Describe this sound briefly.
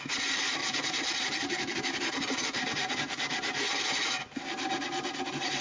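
Steel wool scrubbing rust off the painted steel cabinet of a Heathkit T-3 signal tracer, a rasping rub. After a few handling clicks.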